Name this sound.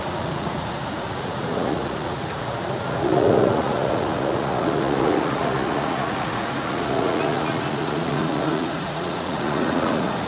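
engine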